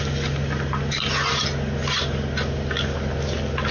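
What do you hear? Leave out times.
A person eating rice and dried buffalo-meat curry by hand from a steel plate: chewing and mouth sounds with many short, irregular clicks as fingers scoop food against the plate. A steady low hum runs underneath.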